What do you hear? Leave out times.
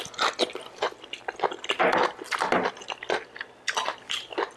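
Close-miked eating of kare-kare, oxtail and long beans in peanut sauce, eaten by hand.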